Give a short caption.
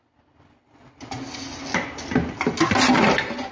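Crushed ice being knocked and scraped out of a plastic blender jar into a stainless steel bowl, in several short bursts of clattering and rattling. The blender motor is not running.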